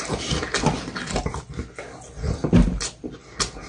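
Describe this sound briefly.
Person biting into and chewing a shawarma wrap, soft mouth and chewing noises.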